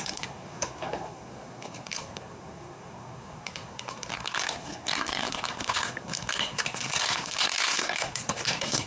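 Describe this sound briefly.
Crinkling and crackling of a foil powder sachet being handled and opened, in several bursts, with small clicks of plastic toy pieces.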